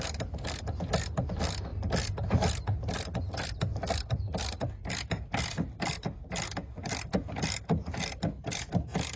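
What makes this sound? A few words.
ratchet wrench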